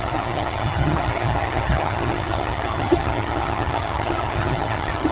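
Shallow river flowing steadily over rocks and stones.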